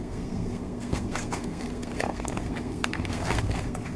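Cardboard burger clamshell box being pried and torn at by hand: scattered faint scrapes, crinkles and small clicks, a box that is hard to get open.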